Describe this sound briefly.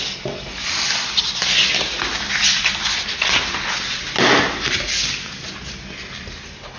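Sheets of matte black vinyl wrap film on paper backing rustling and flapping as they are handled, bent and laid over one another, with short knocks against the table.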